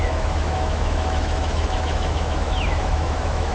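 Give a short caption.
Distant Federal Signal 2001-130 outdoor warning siren sounding its steady alert tone, faint and fading in and out.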